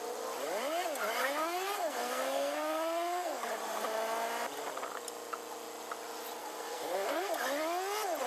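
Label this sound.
jeepney engine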